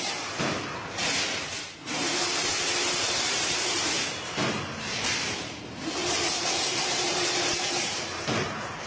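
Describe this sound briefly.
Semi-automatic chain link fence machine running through its repeated weaving cycle.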